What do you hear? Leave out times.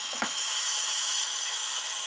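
Steam locomotive sound from the DCC sound decoder of a Lenz O gauge DB BR64 tank engine model.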